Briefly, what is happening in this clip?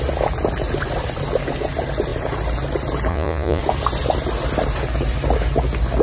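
Hot oil bubbling and crackling in a wok as a round of dough deep-fries and puffs up, with hot oil spooned over it from a wooden spatula.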